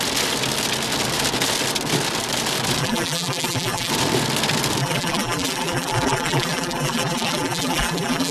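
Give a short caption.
Rain hitting a car's windshield, heard inside the moving car over steady tyre and road drone.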